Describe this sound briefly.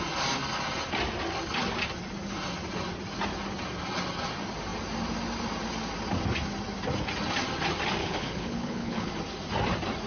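Garbage truck backing up, its reversing alarm beeping steadily over the idling diesel engine.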